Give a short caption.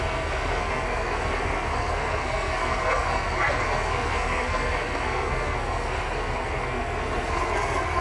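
Two SNCF BB 67400 diesel-electric locomotives in multiple unit, idling at a standstill with a steady low engine hum. A few brief sharp sounds stand out over it.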